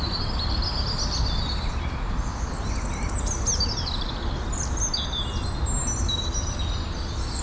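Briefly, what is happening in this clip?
Outdoor ambience picked up by a Clippy EM172 lavalier held still in silence: birds chirping and twittering on and off over a steady low rumble.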